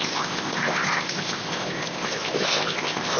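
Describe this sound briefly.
Hooked steelhead splashing at the water's surface while being played on a bent rod, in several separate splashes.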